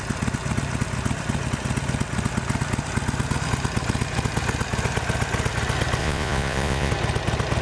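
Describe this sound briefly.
2009 Harley-Davidson Sportster 1200's air-cooled V-twin engine idling steadily.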